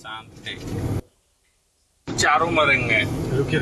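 Road and engine noise inside a BMW's cabin while driving, under passengers talking. The sound cuts out for about a second, then comes back louder.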